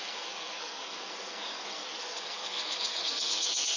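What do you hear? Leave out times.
Outdoor nature ambience.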